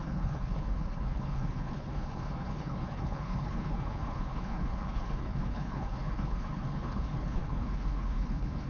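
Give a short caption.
Car being driven: a steady low rumble of engine and tyre noise.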